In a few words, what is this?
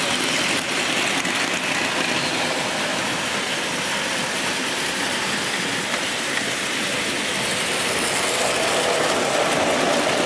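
toy train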